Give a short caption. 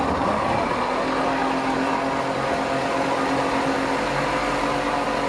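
Yamaha 60 hp two-stroke outboard motor running with the boat under way.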